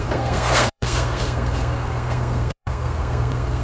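Room tone: a steady low electrical hum over hiss, cut by two brief dropouts, with a faint swell of rustling about half a second in.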